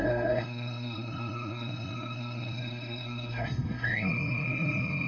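Formlabs Form 4 resin printer's motors whining in steady tones, stepping to a new pitch about half a second in. Near the end a whine glides up, holds, and glides back down as the build platform moves at the end of the print.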